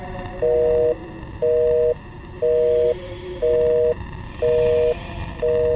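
Telephone busy signal: two steady tones sounding together, half a second on and half a second off, about once a second, eight times, over a steady low rumbling noise. The pairing and the cadence are those of the North American busy tone.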